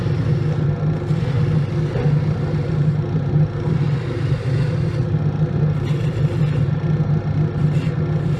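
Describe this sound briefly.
Wood lathe running with a steady hum while a hand-held turning tool cuts the spinning block, the cutting noise coming and going in rough, scraping stretches. One sharp click stands out late on.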